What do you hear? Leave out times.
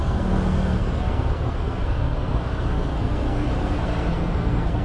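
Steady road traffic: motor vehicles running and passing.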